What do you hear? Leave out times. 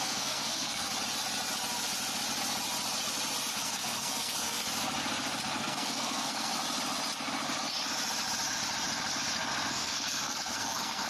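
Stationary single-cylinder diesel engine running steadily, driving a homemade table circular saw with its blade spinning.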